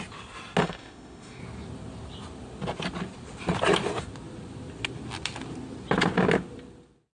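Scattered clicks and knocks of small hard plastic model parts being handled and fitted together, over a steady low room hum.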